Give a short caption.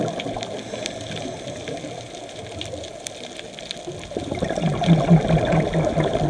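Scuba diver breathing through a regulator underwater.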